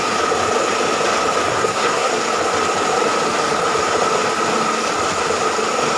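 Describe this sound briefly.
Mini portable borewell drilling machine running steadily as it drills, its motor and drive turning the drill pipe: an even, rattly mechanical noise with a steady high whine over it.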